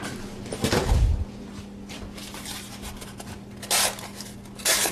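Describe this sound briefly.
D2 steel fixed-blade knife slicing through cardboard.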